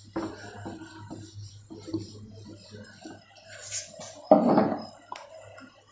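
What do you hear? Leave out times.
Whiteboard duster rubbing and wiping across a whiteboard in irregular strokes, over a steady low hum.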